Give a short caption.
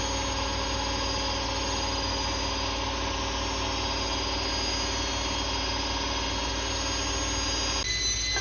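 Steady electric hum of a kitchen appliance's motor: a drone made of several steady tones over a low hum.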